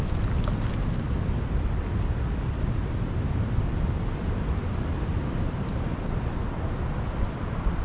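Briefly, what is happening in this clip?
Wind buffeting the microphone outdoors: a steady low rumble with no rise and fall.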